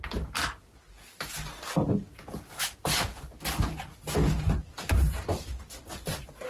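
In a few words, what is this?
knocking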